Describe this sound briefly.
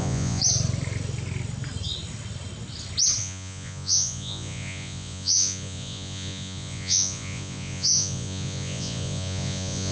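A bird chirping over and over.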